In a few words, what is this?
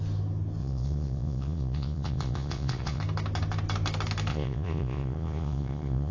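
mixing bowl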